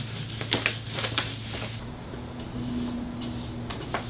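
Paint being applied to a wall: the soft rasping rub of a paint roller with a few light clicks, then after about two seconds the quieter strokes of a brush cutting in, over a faint low hum.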